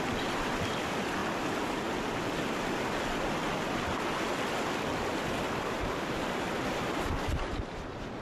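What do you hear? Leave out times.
Fast river rapids rushing steadily over rocks.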